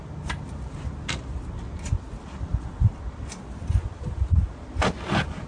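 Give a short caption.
Footsteps and handling of a long-handled garden fork: scattered faint clicks and knocks.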